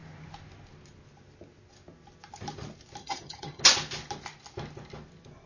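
Hands handling a dirt bike's aluminium radiator and its mounting bolts: faint rustling and scraping with scattered small clicks and taps, and one sharper click about three and a half seconds in.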